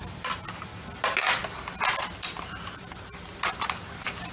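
Hard plastic parts of a tablet clamp mount handled and turned over, giving a string of scattered light clicks and taps.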